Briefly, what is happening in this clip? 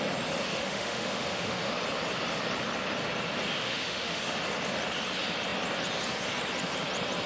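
Bell 205A-1 (UH-1H Huey) helicopter's Lycoming T53 turboshaft spooling up during start-up.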